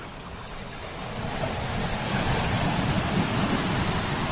Olympic National Park, Washington, Beach Headlands - Waves over Tidepool Rocks, Headlands North of Third Beach
Olympic National Park 3rd Beach - Waves over Tidepool Rocks